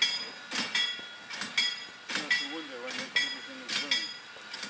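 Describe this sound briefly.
A rake of railway coal wagons and a brake van moving slowly.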